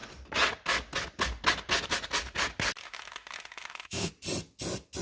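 Hand sanding with an abrasive pad, scrubbing back and forth in quick strokes, about four a second, to take off surface rust before the rust converter goes on. Near the end come three longer, louder strokes.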